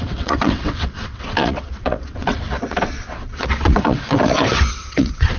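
Irregular knocks, clicks and rustling from a hand working behind a car trunk's carpet liner against the sheet-metal panel, over a low rumble.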